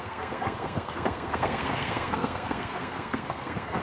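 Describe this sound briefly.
Wind rushing over the microphone of a moving motorbike, mixed with the bike's riding noise on the road. The wind swells a couple of times.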